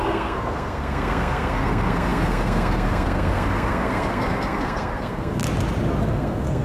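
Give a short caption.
Steady road traffic noise, an even hiss with a low rumble.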